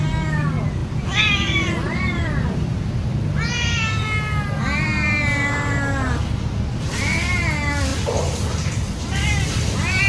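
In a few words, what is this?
cat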